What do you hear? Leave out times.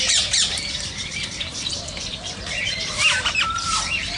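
A flock of rose-ringed (Indian ringneck) parakeets squawking: rapid runs of shrill, repeated calls that come in loud spells several times, with quieter chatter in between.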